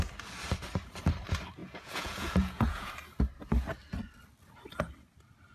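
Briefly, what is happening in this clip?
Handling noise on a phone microphone.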